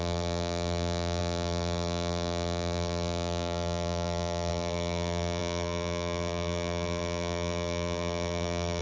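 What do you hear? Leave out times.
A motor running steadily close by, an even, unchanging mechanical drone with no change in speed.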